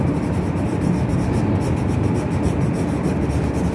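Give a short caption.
Pencil scratching across sketchbook paper in repeated shading strokes.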